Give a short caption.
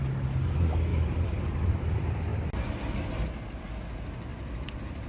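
Sports car engines in city traffic.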